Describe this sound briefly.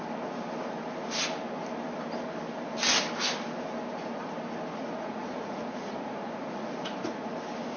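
Hands threading a bolt into a headlight housing and bracket: a few short rubbing, scraping sounds.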